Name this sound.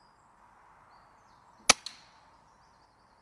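air rifle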